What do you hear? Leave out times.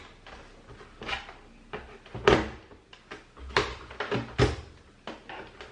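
Plastic case of a Philips 243V5LHAB LCD monitor being pried and handled by hand to free its hidden clips.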